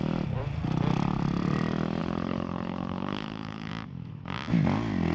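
Dirt bike engines revving on a motocross track, the engine note rising and falling with the throttle. The sound drops out briefly about four seconds in, then another bike's engine comes in, its pitch swinging up and down.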